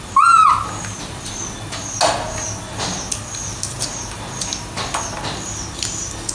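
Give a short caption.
Baby macaque eating lotus seeds.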